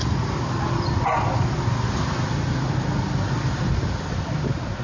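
A steady low hum, with one short, sharp, loud sound about a second in.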